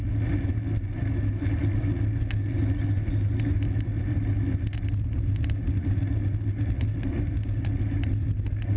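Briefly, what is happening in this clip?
Road bicycle being raced at speed: a steady low rumble of wind and tyres on the road, with scattered short clicks.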